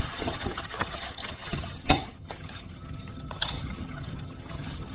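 Bubble wrap and foam packaging crinkling and rustling as they are handled, with a few sharp clicks, the loudest about two seconds in.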